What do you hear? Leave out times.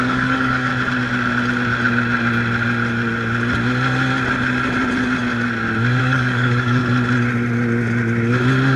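Snowmobile engine running under way.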